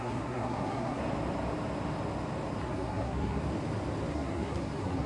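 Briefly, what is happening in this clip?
MTR M-Train metro car running between stations, heard from inside the carriage: a steady rumble of wheels on the track, with a thin motor whine that comes and goes and changes pitch a few times.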